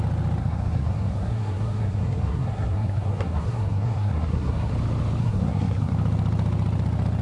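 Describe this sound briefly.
Harley-Davidson Breakout's V-twin engine running steadily under light throttle as the motorcycle rides along, with brief changes in engine note a few times as the throttle changes.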